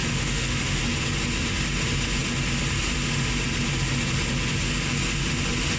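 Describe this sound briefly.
Shoe finishing machine running steadily, a footbed held against its spinning abrasive wheel to sand the edge, with an even whir.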